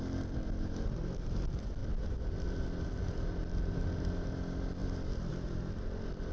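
Euro Marvel 130i motorcycle engine running steadily at cruising speed, under heavy wind rumble on the helmet-mounted action camera's microphone.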